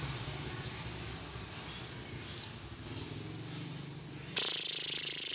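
A steady low engine-like hum, a single brief high chirp about two and a half seconds in, and a loud hiss lasting about a second near the end.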